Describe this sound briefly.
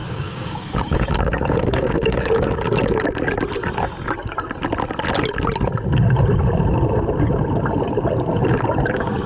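Scuba diver breathing through a regulator underwater.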